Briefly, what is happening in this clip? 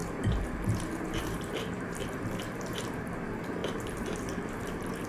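Fingers mixing and squishing pakhala bhaat, cooked rice soaked in water, in a glass bowl: wet squelches, drips and small clicks.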